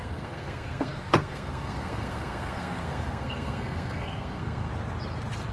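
Steady low rumble of an idling car, with two sharp knocks close together about a second in.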